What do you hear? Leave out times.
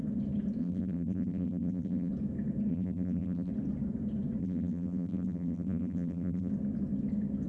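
Steady hum of a fish-tank rack's water system, with water trickling and dripping through the tanks.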